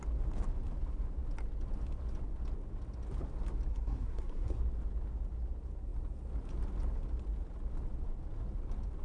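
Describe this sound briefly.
A car driving along the road, heard from inside: a steady low rumble of engine and tyre noise that swells and eases a little.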